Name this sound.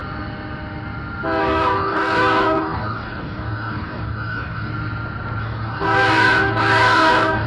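train horn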